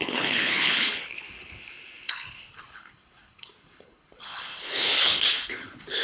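People vaping e-cigarettes: breathy rushes of air as vapour is drawn in and blown out, one just after the start and a longer one building near the end, with a few faint clicks in between.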